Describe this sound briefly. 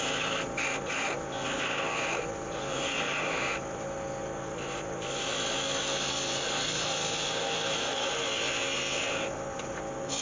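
Iroko spindle blank spinning on a wood lathe while a turning tool cuts it to shape. The tool's cut makes a loud scraping rush that starts and stops with each pass, and between passes the lathe runs with a steady hum.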